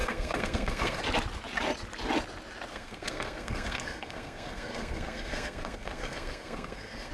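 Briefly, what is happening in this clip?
Santa Cruz Nomad 4 CC mountain bike descending a rocky trail: tyres rolling over granite and loose gravel under a low rumble.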